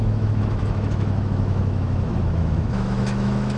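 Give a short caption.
1999 Chevrolet Silverado's 5.3L LM7 V8 running through a Cherry Bomb Glasspack straight-through muffler, a steady low exhaust drone while driving.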